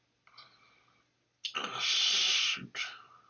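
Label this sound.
computer mouse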